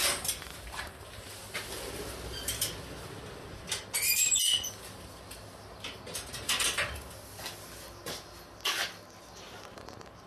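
Budgerigars in an aviary: a few short bursts of fluttering and harsh squawks, loudest at the start and about four and a half seconds in.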